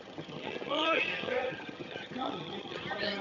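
A baseball bat hitting a pitched ball with one sharp crack, followed by spectators shouting as the ball is put in play.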